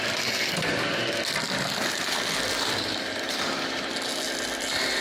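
Labelling line with a Savema SVM 107 intermittent thermal transfer overprinter running, a steady mechanical hum broken by irregular sharp clicks and clacks from the mechanism.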